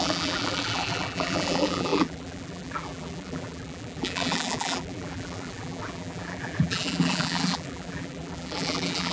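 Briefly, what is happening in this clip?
Metal palette knife scraping and spreading wet paint across a stretched canvas, in about five faint strokes with short pauses between.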